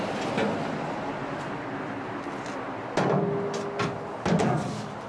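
Metal cover of a Hollander beater being lifted off and handled: a clank about two and a half seconds in with a short metallic ring, then a second knock soon after, over steady background noise.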